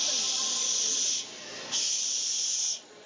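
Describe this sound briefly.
Two loud, steady hisses.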